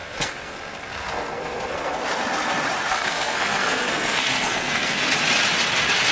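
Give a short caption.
Miniature live-steam locomotive hauling a passenger train past on ground-level track.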